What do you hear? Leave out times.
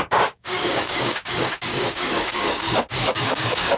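Power tools working plywood: a string of short, loud bursts of tool noise, each cut off abruptly.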